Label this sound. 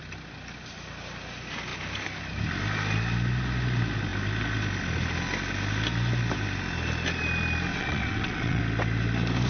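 car engine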